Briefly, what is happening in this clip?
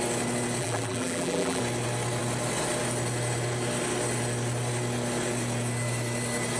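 Grasshopper riding lawn mower's engine running steadily under way with a strong low hum.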